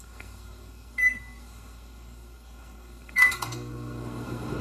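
Samsung over-the-range microwave oven: a short keypad beep about a second in, another a little past three seconds as it is started, then the oven begins running with a steady low hum.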